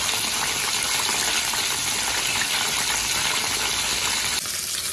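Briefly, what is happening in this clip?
Battered chicken pieces sizzling in hot oil in a frying pan: a steady hiss of frying.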